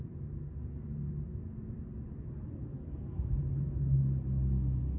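Low engine rumble of a motor vehicle, growing louder about three and a half seconds in.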